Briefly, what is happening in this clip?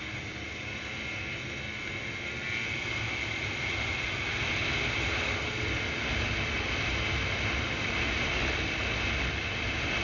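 Snowmobile running at speed along a trail.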